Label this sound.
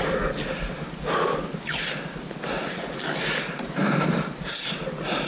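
breathing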